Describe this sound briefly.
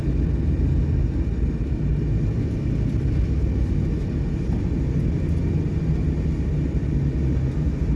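Airliner cabin noise during the landing roll.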